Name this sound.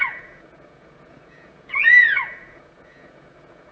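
animal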